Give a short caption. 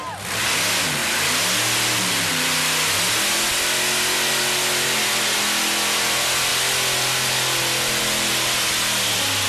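Engines of two lifted Ford mud trucks, an Explorer and a Ranger, revving hard at full throttle as they pull against each other in a tug of war, with tires spinning.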